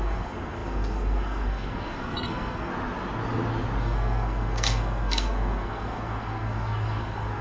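DSLR camera shutter clicking twice, about half a second apart, over a steady low rumble.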